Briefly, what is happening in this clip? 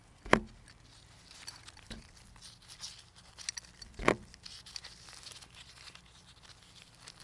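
Steel transmission parts being handled on a wooden bench while a synchro hub and gear are fitted onto a gearbox output shaft: a few light metal clinks and knocks.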